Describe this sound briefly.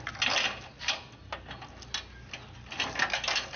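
Steel roller drive chain clinking and rattling in clusters of sharp metallic clicks as it is handled and fitted onto the rear sprocket.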